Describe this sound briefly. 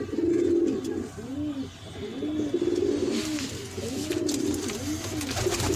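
Domestic pigeons cooing over and over in low, rounded, rising-and-falling coos.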